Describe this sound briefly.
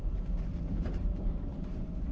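Low rumble inside a KTX-EUM high-speed train as it comes into the station.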